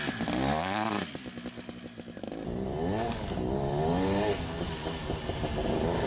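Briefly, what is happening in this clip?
Large-displacement 700cc two-stroke dirt bike engine being ridden hard, its pitch sweeping up and down again and again as the throttle is opened and closed.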